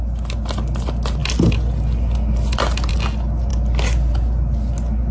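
Tarot cards being shuffled and handled: a scatter of soft clicks and brushing rustles, with sharper snaps about one and a half and two and a half seconds in, over a steady low hum.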